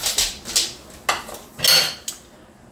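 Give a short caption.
A whisk scraping and tapping against a ceramic bowl, stirring breadcrumbs in short, irregular strokes.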